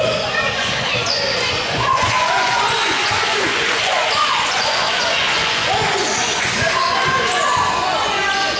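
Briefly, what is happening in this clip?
Youth basketball game in a large gym: a basketball bouncing on the hardwood floor again and again, with many players and spectators shouting and talking over one another throughout.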